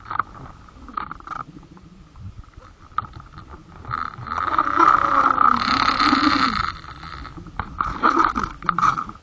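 Muffled underwater noise picked up by a line-mounted camera while a hooked carp is played: a low rumble of water against the housing with scattered clicks and scrapes. It grows louder for a couple of seconds about halfway through.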